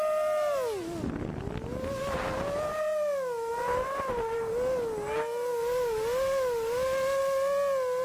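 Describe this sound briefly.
FPV racing quadcopter's motors whining, the pitch wavering up and down with the throttle.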